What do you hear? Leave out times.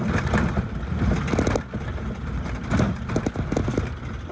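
A vehicle driving over a rough dirt track, its engine running low and steady.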